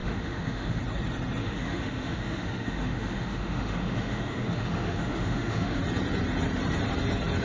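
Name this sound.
machinery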